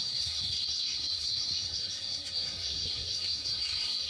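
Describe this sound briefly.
Insect chorus: a steady, high-pitched trilling that pulses in a fast, even rhythm.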